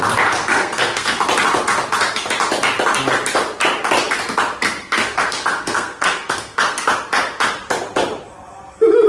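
Several people clapping hands together in a steady rhythm, about four to five claps a second. The clapping stops about a second before the end, and a loud voice rings out.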